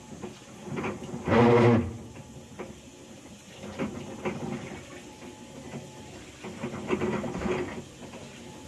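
Whirlpool Cabrio top-load washing machine running with a loud grinding from inside the tub. It comes and goes in uneven bursts, the loudest about one and a half seconds in. It is the sign of a failed, stripped actuator (drive) plate.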